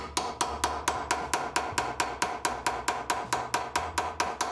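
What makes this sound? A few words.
hammer and chisel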